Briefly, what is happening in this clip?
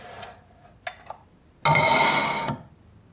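Bench belt sander running with a steady motor hum while a small wood-and-epoxy block is pressed against the belt.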